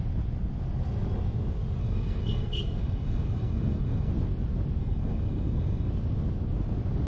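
Wind buffeting the microphone of a motorcyclist on the move, a steady loud rumble mixed with vehicle noise. Two short high chirps sound about two seconds in.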